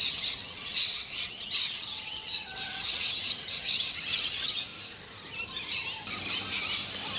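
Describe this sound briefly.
Outdoor ambience.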